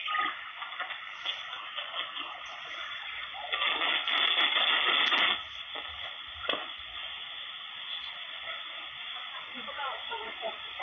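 Malachite DSP SDR V5 receiver's speaker giving hiss and band noise in upper sideband as it is tuned across the 27 MHz CB band. A louder burst of signal comes about three and a half seconds in and lasts nearly two seconds.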